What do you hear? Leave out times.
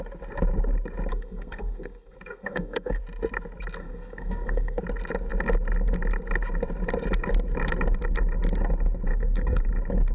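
Dirt bike engine running at low speed over a rough, rocky trail, with frequent sharp knocks and clatter as the wheels and suspension hit rocks.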